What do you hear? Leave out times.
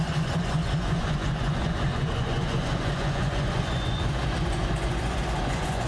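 GE 40-ton switcher locomotive's Cummins diesel engine running as the locomotive moves slowly with a covered hopper car.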